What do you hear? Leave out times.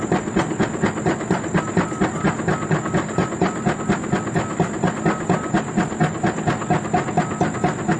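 Pile-driving rig's hydraulic impact hammer striking a precast concrete pile over and over, driving it into the ground.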